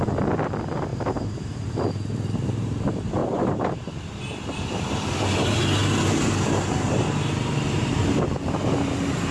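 Road traffic heard while riding along a busy main road: vehicle engines running steadily, with wind gusting on the microphone. A large dump truck passing close alongside makes it louder from about four and a half to seven and a half seconds in.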